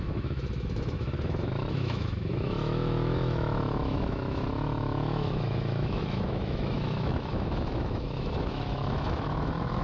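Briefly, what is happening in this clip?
Kawasaki Versys 650's parallel-twin engine running as the bike rides over a rough dirt and gravel track.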